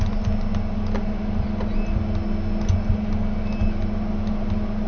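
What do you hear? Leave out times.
Typing on a computer keyboard: irregular clicks of the keys over a steady low hum.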